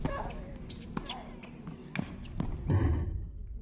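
Tennis rally: sharp hits of the racket on the ball, about a second apart, with short grunts from a player on her shots.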